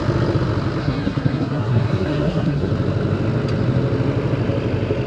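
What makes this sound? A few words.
bus engine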